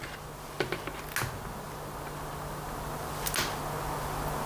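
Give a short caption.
Small clicks and rattles of an LED strip and a plastic bucket being handled, with a few sharper clicks.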